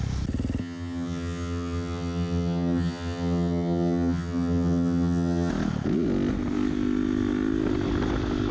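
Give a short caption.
Supermoto motorcycle engine running under load through wheelies, its pitch rising and falling with the throttle.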